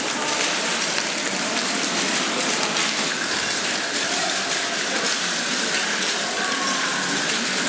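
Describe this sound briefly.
Dense, steady crackling and crunching of broken white tile shards underfoot as several people walk over a floor covered in them, with faint voices of a crowd.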